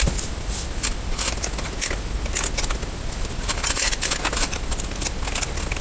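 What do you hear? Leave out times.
Irregular small clicks and scratches of a screwdriver and gloved hands working on the metal CPU heatsinks inside a Power Mac G5 case.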